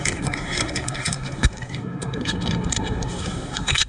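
Fishing rod and reel handled close to the microphone during a topwater frog retrieve: scattered clicks, rattles and scrapes, with a few loud knocks near the end.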